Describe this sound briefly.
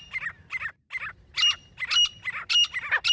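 Grey francolins calling.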